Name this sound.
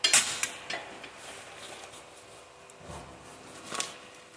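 metal parts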